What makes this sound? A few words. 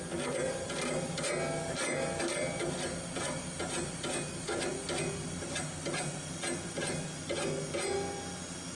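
file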